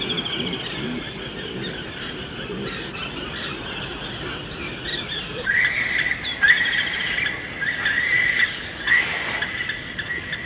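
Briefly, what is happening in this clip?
Tropical forest ambience with many birds calling.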